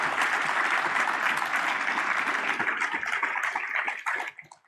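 Audience applauding, a dense clatter of many hands clapping that thins to a few scattered claps and dies away about four and a half seconds in.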